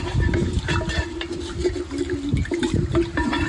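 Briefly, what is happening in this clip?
Water sloshing and splashing in a cooking pot, with irregular knocks of a utensil against the pot.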